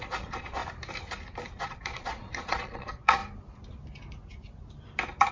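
Rapid small clicks and scratches of hands fitting a pilot light into a metal pushbutton control box, with a sharper click about three seconds in and a few louder knocks near the end, the last the loudest.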